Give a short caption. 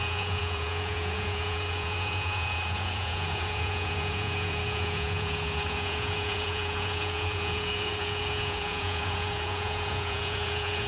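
Electric machine polisher running steadily with its pad on a motorcycle helmet's shell, a constant motor hum under a dense whirring hiss.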